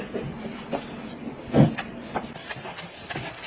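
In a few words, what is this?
appliance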